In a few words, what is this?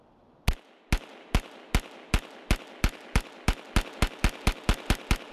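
pistol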